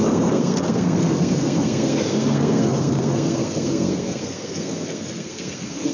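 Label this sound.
thunderstorm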